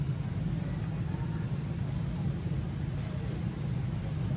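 Steady, high-pitched insect chorus, like crickets or cicadas, with a constant low rumble underneath.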